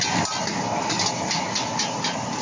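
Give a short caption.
Stir-frying in a wok: food sizzling steadily.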